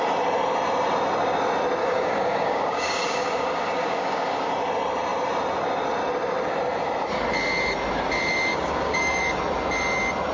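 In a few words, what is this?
reversing beeper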